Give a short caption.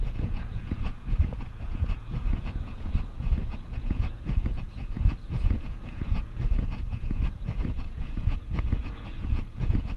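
Wind buffeting an action camera's microphone as it is carried on foot: a continuous low rumble broken by rapid, irregular thumps and knocks.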